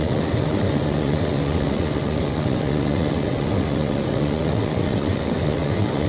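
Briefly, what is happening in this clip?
ALCO-built WDM3A diesel locomotive's 16-cylinder engine running steadily.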